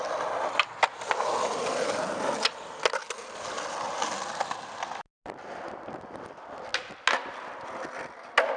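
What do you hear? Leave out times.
Skateboard wheels rolling over concrete, with sharp clacks of the board hitting the ground and landing. The sound breaks off abruptly a few times where the takes are cut together.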